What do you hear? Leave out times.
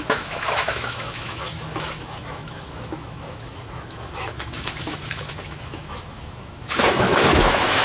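Small splashes and dripping water at the pool's edge.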